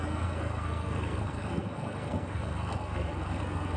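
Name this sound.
motorcycle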